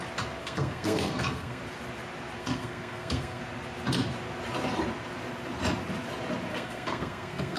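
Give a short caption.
A fender roller being worked around a car's rear wheel arch: irregular metallic clicks and clacks from the tool's pivot and hub mount as the roller is pushed along the fender lip.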